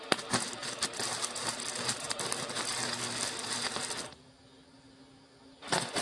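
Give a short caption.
Flux-core wire-feed welder arc crackling in two runs.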